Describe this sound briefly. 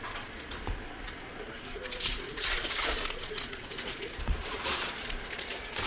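Plastic wrappers of Panini NBA Hoops basketball card packs being torn open and crinkled by hand, in several short bursts.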